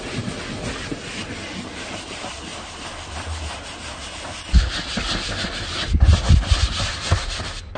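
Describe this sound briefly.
Horsehair brush scrubbing back and forth on a cream leather car seat wet with leather cleaner.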